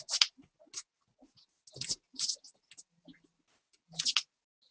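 Pen strokes scratching on drawing paper in short, irregular bursts of varying length, the sound cutting out to silence between strokes.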